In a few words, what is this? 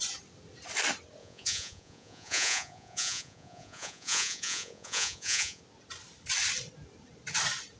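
shovel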